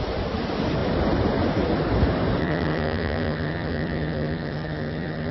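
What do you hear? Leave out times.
Ocean surf breaking and washing up on a sandy beach, a steady rush that swells and eases.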